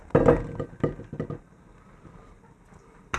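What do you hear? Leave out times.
Plastic Play-Doh tub handled over a ceramic plate: small dough pieces tipped and tapped out of it onto the plate, heard as about a dozen irregular knocks and clicks.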